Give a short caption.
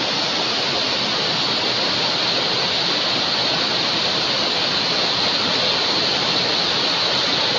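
Waterfall cascading over rocks.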